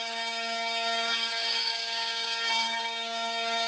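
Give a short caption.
CNC wood-carving lathe's router spindle running with a steady high-pitched whine of several tones, over the hiss of the cutter carving a spiral groove into a turning wooden blank.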